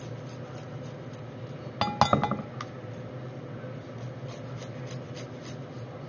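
A quick run of clinks about one and a half seconds in, each ringing briefly: a metal grater knocking against the rim of a glass Pyrex measuring bowl. Faint scattered light ticks come before and after.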